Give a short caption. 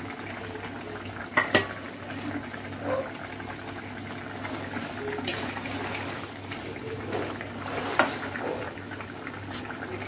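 Curry bubbling steadily as it simmers in a metal kadai.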